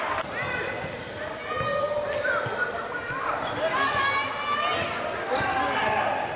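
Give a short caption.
Indoor youth basketball game: a basketball is dribbled on a hardwood court while spectators and players call out, echoing in a large gym.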